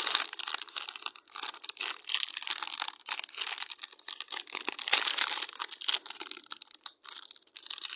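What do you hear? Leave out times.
Crinkling and tearing of plastic snack wrappers handled by hand.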